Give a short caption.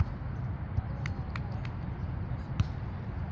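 Volleyballs being struck by hands and arms: about a dozen sharp, irregular slaps.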